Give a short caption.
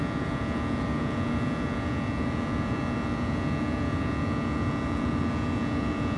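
Airbus A321's CFM56-5B turbofan heard from inside the cabin beside the engine at climb thrust: a steady, loud rumble with a low hum and several held higher tones, the engine's buzz.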